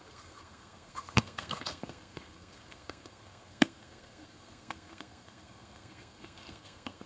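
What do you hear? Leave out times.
Handling of a clear plastic Blu-ray case while its paper cover insert is flipped to the reverse art: the paper sleeve rustles and scrapes as it slides out and back into the case, with scattered sharp clicks and taps from the plastic case.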